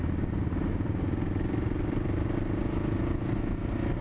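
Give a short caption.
Motorcycle engine running steadily at cruising speed, heard from a camera mounted on the moving bike.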